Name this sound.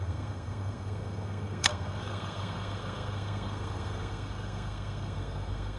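car engine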